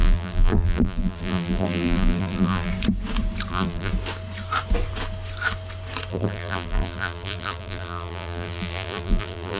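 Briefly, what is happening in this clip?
Close crunching and chewing of matcha-coated shaved ice, with stretches of a metal spoon scraping and scooping through the ice in a plastic tub. A faint steady hum runs underneath.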